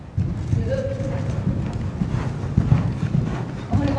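Hoofbeats of a horse cantering on the sand footing of an indoor riding arena, a run of dull thuds that starts about half a second in as the horse comes close.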